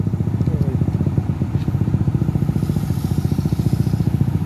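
Engine idling with a fast, even chugging pulse.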